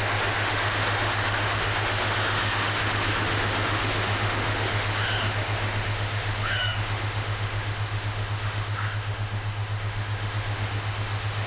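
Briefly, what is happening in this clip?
Recorded ocean surf for sleep: a steady wash of noise that slowly swells and eases, over a constant low hum. A few faint, short, falling high calls sound through it.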